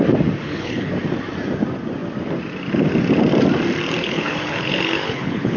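Helicopter flying overhead: a rough rotor-and-engine drone that swells loudest near the start and again about three seconds in.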